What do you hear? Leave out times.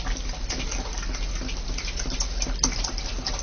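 Water dripping from a shower head onto a cat's wet fur and the shower floor: an irregular patter of small ticks.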